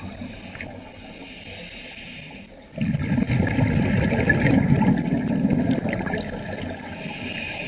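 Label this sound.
scuba regulator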